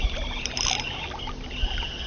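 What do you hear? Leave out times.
River water flowing and lapping close to the microphone.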